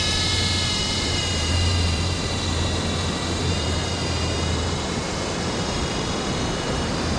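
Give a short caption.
Quadcopter drone's propellers whining, the pitch sliding up and down as it flies, over a steady rush of wind and surf.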